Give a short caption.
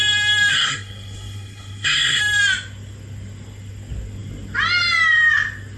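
Recorded cat meows played through a laptop's speaker.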